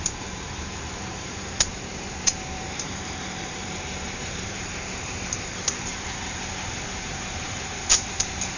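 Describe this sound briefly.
Steady low drone of an idling diesel engine while a locomotive's fuel tank is being filled through a hose nozzle, with a dozen or so short sharp clicks scattered through it.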